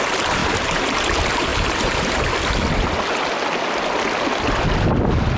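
Shallow river water rushing over rocks close to the microphone, a steady hiss. About four and a half seconds in, wind starts buffeting the microphone with a low rumble.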